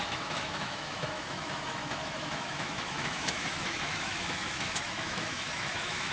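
A 140 hp farm tractor's diesel engine running steadily as it pulls a seed planter.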